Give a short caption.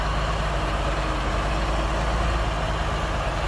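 Heavy construction machine's diesel engine running steadily under work.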